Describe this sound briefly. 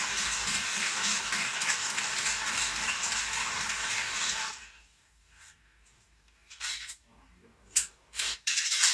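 Dry broomcorn straw rustling and crackling as the bristles are pressed and stitched together.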